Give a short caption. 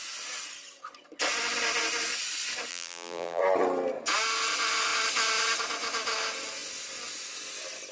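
Rotary hammer drill boring into a concrete wall to make holes for steel pins.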